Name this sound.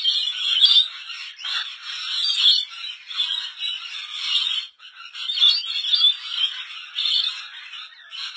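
lorikeet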